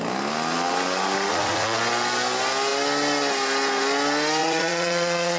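Hangar 9 Alpha 40's small glow (nitro) model-airplane engine running, with its pitch rising slowly as the revs climb and then holding steady at a high, even rev.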